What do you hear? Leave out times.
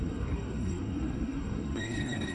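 Light-rail car's door-closing warning tone.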